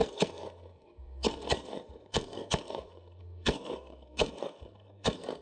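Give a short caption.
Glock 9mm pistol firing.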